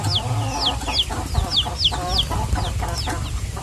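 Chickens clucking, with a run of short, high peeps that fall in pitch, about two or three a second.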